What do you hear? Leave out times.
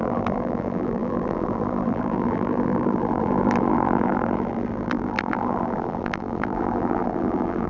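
IAR 330 Puma military helicopter in flight.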